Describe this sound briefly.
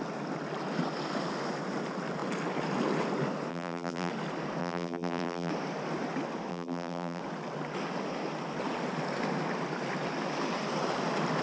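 Small sea waves washing over the shallows, with wind noise on the microphone.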